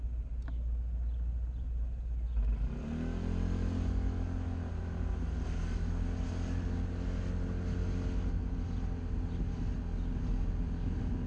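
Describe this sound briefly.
Honda SH 125i scooter's single-cylinder four-stroke engine running under way, with a low rumble underneath.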